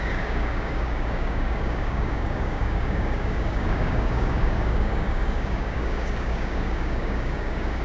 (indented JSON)
{
  "title": "Pl. Alfonse Jourdain, Toulouse, France - underground parking",
  "date": "2022-01-14 10:00:00",
  "description": "right in the center of the square and underground parking\ncaptation : ZOOM H6",
  "latitude": "43.61",
  "longitude": "1.43",
  "altitude": "146",
  "timezone": "Europe/Paris"
}